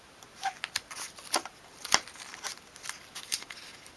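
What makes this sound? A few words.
masking tape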